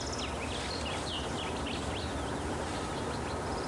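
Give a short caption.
Small birds chirping in open woodland at dawn.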